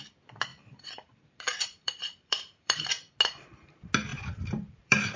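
Table knife scraping and clinking against a china plate and bowl as cubed butter is pushed off into the egg mixture: a string of short, irregular clinks and scrapes, with a duller knock about four seconds in.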